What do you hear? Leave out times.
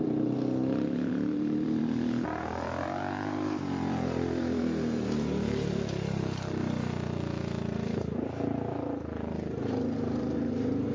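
A speedway motorcycle's 500 cc single-cylinder engine running hard as it laps a dirt oval, its pitch rising and falling over and over.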